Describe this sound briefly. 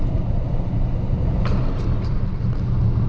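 Tractor-trailer truck engine running under way, heard from inside the cab as a steady low drone with road noise.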